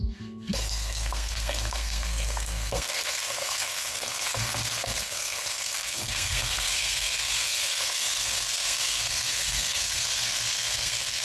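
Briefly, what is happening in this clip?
Mackerel pieces frying in vegetable oil in a pan.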